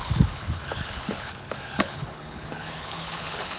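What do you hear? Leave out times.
Small brushed electric motor of a 1/16-scale RC drift car whining and its hard street tyres rolling over rough asphalt, fading and swelling as it moves.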